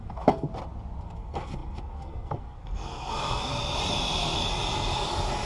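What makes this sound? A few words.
power tool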